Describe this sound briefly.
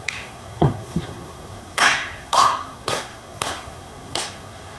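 A rod hammered down into a 37mm aluminium hull to seat the floor plate over the black-powder charge.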